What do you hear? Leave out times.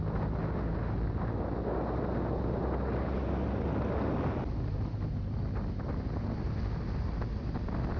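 A motor engine running steadily.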